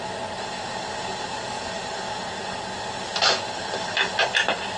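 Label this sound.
knocks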